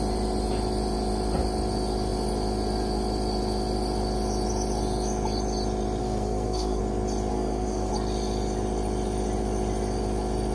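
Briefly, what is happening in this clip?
Nebulizer compressor running steadily.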